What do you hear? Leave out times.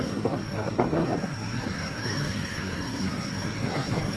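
The four Allison T56 turboprop engines of a Lockheed C-130H Hercules running as it taxis. A steady high turbine whine rides over the low drone of the propellers.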